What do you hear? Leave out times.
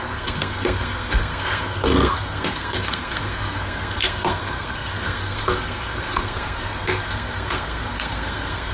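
Hands and sleeves of a person signing: irregular soft taps, claps and rustles as fingers and palms touch each other, the face and the shirt, over a low steady room hum.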